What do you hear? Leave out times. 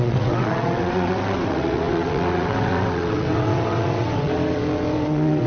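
Race car engine sounds: several engines revving, each pitch climbing and dropping back again and again, like cars accelerating and shifting through the gears, over a steady low hum.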